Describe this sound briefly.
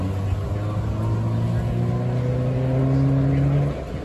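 A rally car's engine at full throttle on a gravel stage.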